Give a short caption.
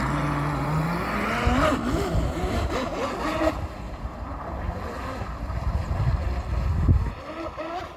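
Radio-controlled speedboat's electric motor whining as it runs across the pond, its pitch rising and falling again and again with the throttle.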